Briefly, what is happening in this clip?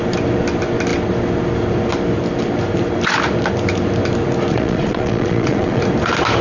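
Scattered sharp metallic clicks and clacks from the Tikka T3x rifle's bolt being worked by its custom extended bolt handle.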